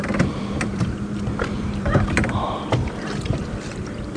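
Small waves lapping and knocking against a bass boat's hull at irregular intervals, over a steady low hum.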